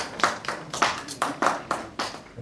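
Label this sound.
clicks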